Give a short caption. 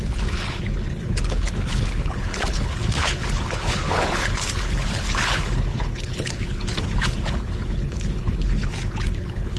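A boat's engine running steadily under way, with irregular swells of wind and water noise coming and going over it.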